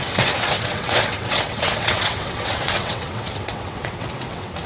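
Rustling with light taps and clicks as items are handled and packed into a fabric bag, thinning out near the end.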